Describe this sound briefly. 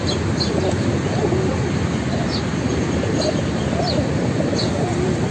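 A large flock of feral pigeons feeding close by: a steady rustle of wings and shuffling birds with cooing, and short high chirps scattered throughout.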